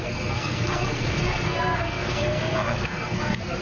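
Busy market ambience: distant voices over a steady, dense noise.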